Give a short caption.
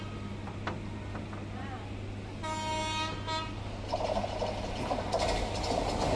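A WAP-4 electric locomotive hauling an express sounds its air horn as it approaches on the next track: two blasts.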